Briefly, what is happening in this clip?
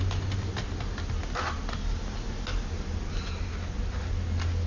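Light clicks and taps of a screwdriver and fingers on a laptop's plastic bottom case while its screws are being removed.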